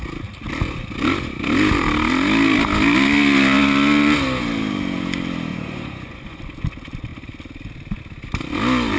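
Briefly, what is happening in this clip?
Off-road dirt bike engine revving up and down as it is ridden hard through the turns.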